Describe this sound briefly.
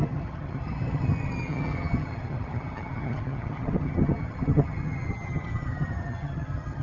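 Whine from the drive of an open-sided shuttle cart as it rides along a road.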